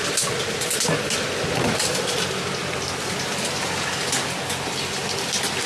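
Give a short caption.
Water hyacinth leaves and dry twigs rustling and crackling as a small boat is pushed in among them and hands work through the plants, with irregular sharp snaps.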